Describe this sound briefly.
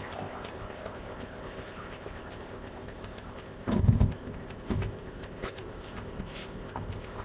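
Heavy diesel engine of the bulldozer-hauling equipment running at a steady speed.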